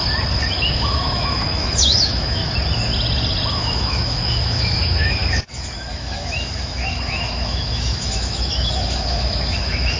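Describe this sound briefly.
Rural outdoor ambience: insects keep up a steady high-pitched drone while birds chirp.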